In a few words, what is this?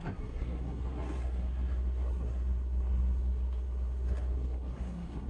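train car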